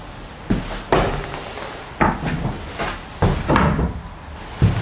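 Footsteps on a bare hardwood floor: a string of irregular knocks and thuds, roughly one or two a second.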